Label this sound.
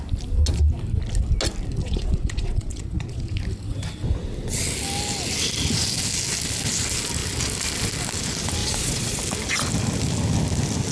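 frying food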